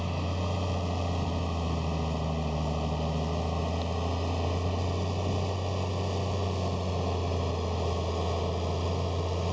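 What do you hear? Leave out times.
New Holland TM155 tractor's six-cylinder diesel engine running steadily under load while pulling a five-furrow plough through stubble.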